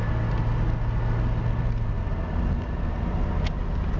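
Ford Mustang's engine and road noise heard from inside the cabin while cruising on the highway, a steady drone that drops a little in pitch just over halfway in. A single sharp click sounds about three-quarters of the way through.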